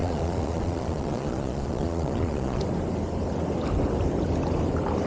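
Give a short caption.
Surf washing and fizzing around the wader in the shallows: a steady, even rushing noise.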